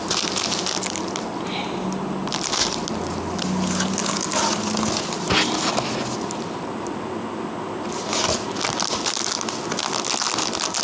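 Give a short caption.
Small clear plastic bags of diamond-painting drills crinkling and rustling as they are handled.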